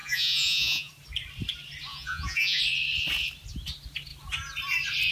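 Black-capped chickadees calling: three runs of harsh, buzzy 'dee-dee' notes, near the start, in the middle and near the end, over a low steady hum.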